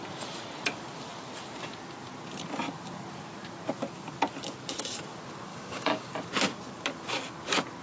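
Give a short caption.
Plastic clicks and knocks of a Volvo V70's control module being pushed into and pulled out of its connector socket.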